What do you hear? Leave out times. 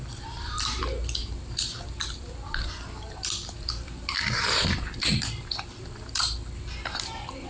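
Close-up mouth sounds of a person eating balut (boiled duck egg).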